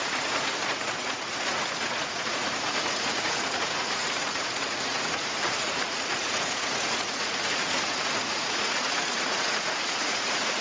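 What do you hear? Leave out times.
Hail and heavy rain beating on translucent polycarbonate roof panels: a dense, steady, loud hiss with no letup.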